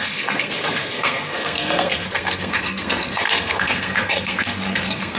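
A dog eating wet rice mash from a metal bowl: sloppy wet chewing and lapping, with many short sharp clicks that come thickest and loudest about halfway through.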